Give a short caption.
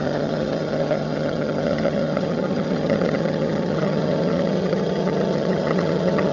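Espresso machine pump running with a steady hum while a shot is pulled.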